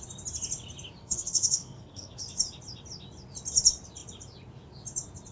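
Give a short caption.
Small songbirds chirping.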